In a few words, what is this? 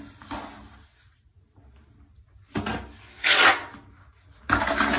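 trowel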